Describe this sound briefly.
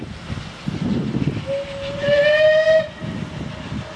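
Steam locomotive whistle from the Battle of Britain class engine 34070 Manston.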